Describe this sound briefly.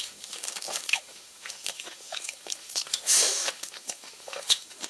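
Close-miked eating of sauce-covered chicken wings: biting and pulling meat off the bone and chewing, heard as many irregular wet clicks and smacks.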